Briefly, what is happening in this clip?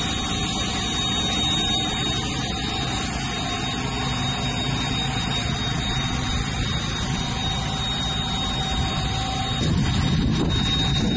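Steady drone of idling engines with a thin, constant high whine.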